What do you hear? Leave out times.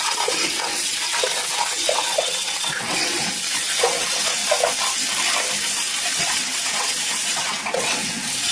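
Paras electric coin sorter running, a dense stream of coins clinking as they are sorted and drop into the clear bins around its base, over a steady motor hum.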